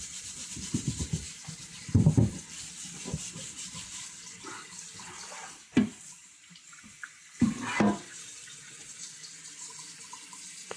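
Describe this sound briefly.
Kitchen tap running into a stainless steel sink while a vise base is scoured with a scrub pad, with irregular bursts of scrubbing strokes and knocks as the piece is worked. The scouring takes off the rust and sludge loosened by electrolysis.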